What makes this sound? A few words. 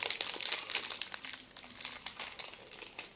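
packaging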